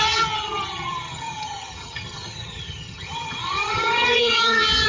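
Electric hand planer's motor whining as it shaves the high spots off a hardwood floor joist to bring it flat. About half a second in the whine sinks steadily in pitch as the motor winds down. Just after three seconds it climbs back up to speed and runs steadily again.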